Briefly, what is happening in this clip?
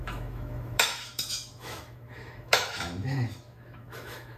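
Metal chopsticks clinking and scraping against stainless steel bowls and a stockpot as vegetables are lifted and mixed.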